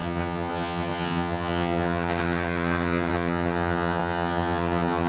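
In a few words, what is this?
road traffic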